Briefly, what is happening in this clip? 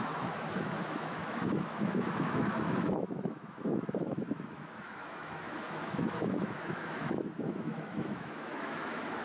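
Wind blowing across the microphone, a rushing noise that swells in gusts with irregular low buffeting thumps.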